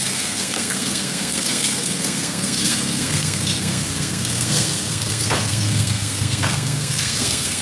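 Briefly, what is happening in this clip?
Salmon steak frying in oil in a cast-iron skillet: a steady sizzle full of small crackling spatters.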